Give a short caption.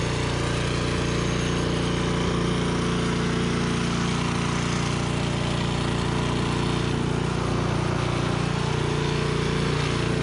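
Single-stage snowblower's small gas engine running steadily at an even speed, warmed up and no longer surging.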